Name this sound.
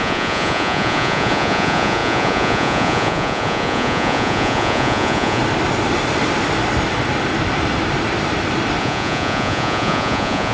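train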